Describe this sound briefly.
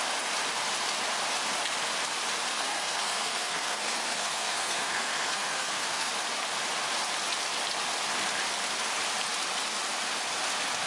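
Torrential rain pouring steadily onto pavement and concrete, a dense even hiss. A few brief low thuds break through it.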